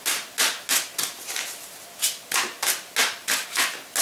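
Tarot cards being dealt one after another onto a wooden tabletop: about a dozen short, sharp clicks, roughly three a second, as each card is laid down for the spread.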